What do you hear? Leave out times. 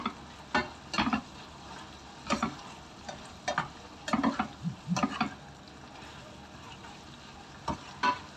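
A spatula scraping and knocking against a frying pan as sliced chicken with chillies is stirred, in irregular strokes over a faint sizzle.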